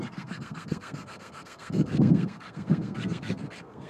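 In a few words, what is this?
dog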